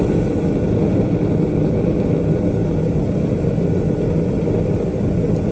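Propane burner of a KK8 gas-fired melting kiln running at full heat, a steady low rushing sound with no change in pitch or level.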